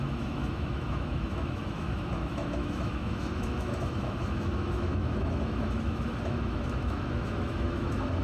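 Interior of an E7 series Shinkansen car pulling out of the station: a steady low running rumble of the train getting under way, with a few faint steady tones. A sharp click near the end, after which the sound briefly drops away.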